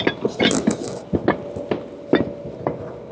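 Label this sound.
hose coupler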